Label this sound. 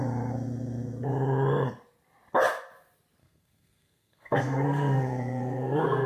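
dog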